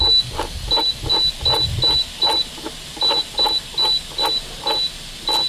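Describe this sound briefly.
Pampered Chef stand mixer's control dial being turned to set the mix timer.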